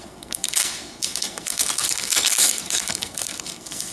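Plastic trading-card pack wrapper crinkling and rustling as it is slit open with a utility knife and pulled apart, in a run of sharp crackles that is densest about two seconds in.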